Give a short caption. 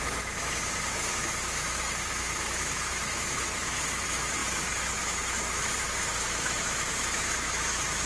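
Kawasaki power sprayer running steadily, a constant engine-and-pump note with a high spray hiss.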